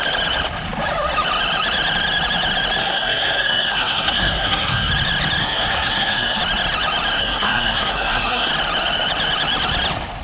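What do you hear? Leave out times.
RC car motor whining steadily at a high pitch while it is driven around in sand.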